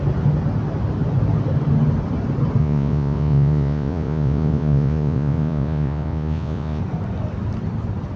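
Steady road traffic noise from passing motor vehicles, a continuous engine hum with a rushing wash over it, swelling a little in the middle.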